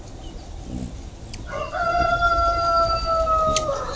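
A rooster crowing once: one long call held for about two seconds, sinking slightly in pitch, starting about two seconds in and cut off at the end.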